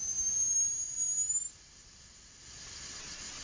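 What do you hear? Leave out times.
Homemade transistor multivibrator sound generator through its loudspeaker box.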